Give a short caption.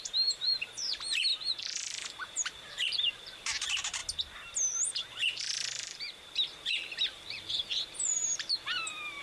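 Variable oriole singing: a long, varied string of quick whistled notes and rising and falling glides, mixed with short rasping notes.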